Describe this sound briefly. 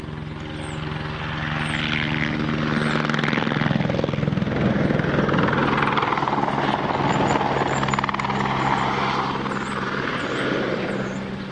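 Eurocopter AS350 single-turbine helicopter making low spraying passes.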